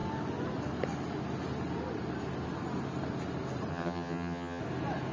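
Steady low rumble of idling vehicle engines, with faint distant voices.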